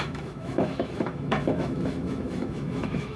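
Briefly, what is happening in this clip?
A steel rolling pin with green plastic handles being taken up and rolled over a round of dough on a hard table top.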